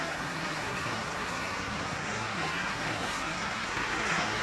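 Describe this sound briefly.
Helicopter hovering low, a steady rotor and turbine noise with a low hum underneath and no change in pitch.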